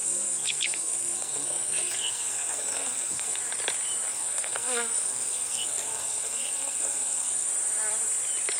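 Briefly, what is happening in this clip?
Loud cicada chorus, a steady high-pitched drone, with flies buzzing close by and scattered bird chirps. Over it come small crackles and snaps of a giraffe feeding on acacia.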